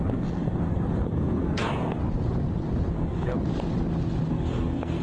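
Small boat's outboard motor running steadily, with wind noise on the microphone, and one sharp shotgun shot about one and a half seconds in.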